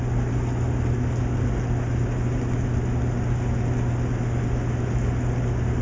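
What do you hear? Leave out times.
Rain falling steadily onto a puddle on a brick path, an even hiss of drops on the water, with a steady low hum beneath it.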